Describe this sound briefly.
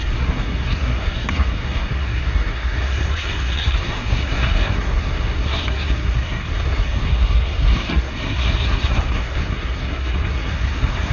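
Honda CB motorcycle ridden at highway speed: a steady rush of wind and engine noise over a heavy low rumble.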